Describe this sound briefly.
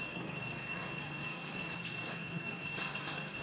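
Steady insect chorus, a high unwavering drone.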